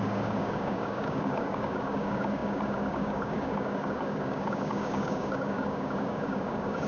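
Steady engine and road noise of a car driving, heard from inside the cabin, with a low steady hum and faint scattered ticks.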